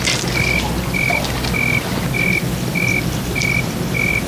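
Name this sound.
cricket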